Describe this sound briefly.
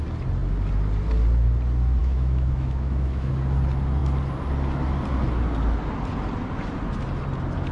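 Road traffic beside the pavement.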